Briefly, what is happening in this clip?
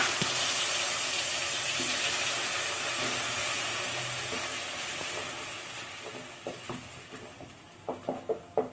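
Onion, garlic and green chilli paste sizzling loudly in hot oil in a kadai, the sizzle fading steadily as the paste cooks down.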